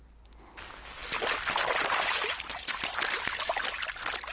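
A cutbow trout splashing hard in shallow lake water at the shoreline as it is let go. A quick run of loud splashes starts about a second in.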